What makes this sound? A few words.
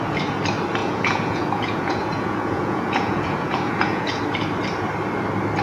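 glassware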